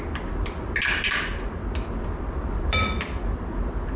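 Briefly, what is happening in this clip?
Metal spoon scraping tomato paste out of a small tin.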